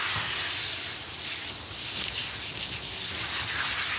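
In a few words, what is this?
water spray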